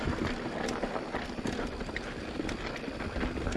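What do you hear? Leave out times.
Giant Trance 27.5 full-suspension mountain bike rolling down a rocky, loose trail: tyres grinding over dirt and stones with frequent short knocks and rattles from the bike, under low wind rumble on the microphone.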